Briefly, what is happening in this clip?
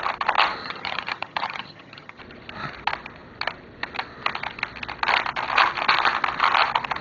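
A new 3x3 Studio speedcube, not yet broken in, being turned rapidly by hand: fast runs of plastic clicking and clacking.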